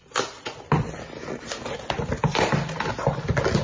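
Cardboard shipping box being handled on a wooden tabletop: a string of taps, knocks and rustling scrapes, the sharpest about two seconds in.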